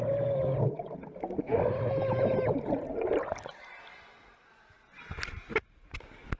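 Muffled underwater sound picked up by a submerged action camera: gurgling water with a wavering hum, for about four seconds. The camera then comes above the water, and after that there are only a few short splashes.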